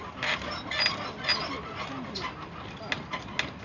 River Wye, Forest of Dean, UK - Footbridge from England to Wales
Walking across the squeaky footbridge over the River Wye. Only 6 people are allowed on the bridge at any time; the more people walking on the bridge the more it bounces and squeaks.
(Zoom H4n internal mics)